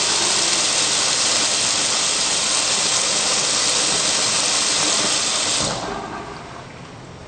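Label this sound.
faucet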